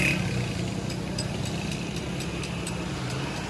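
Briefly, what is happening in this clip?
Road traffic: motor vehicles running and passing, a steady low rumble, with voices now and then.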